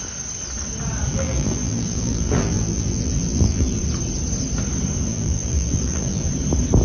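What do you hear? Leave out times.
Evening insect chorus: a steady, high-pitched shrill that never lets up.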